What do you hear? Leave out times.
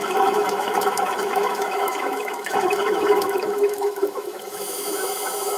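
A scuba diver breathing underwater through a regulator.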